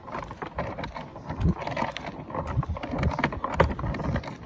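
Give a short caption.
Ride-on toy police car rolling over concrete: a low rumble from the wheels with irregular clicks and knocks.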